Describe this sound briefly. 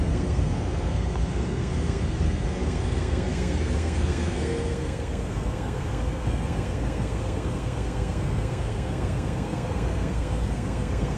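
Jet airliner engines at takeoff power.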